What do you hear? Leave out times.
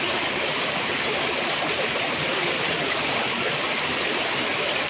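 Flowing water making a steady, even rush that does not change.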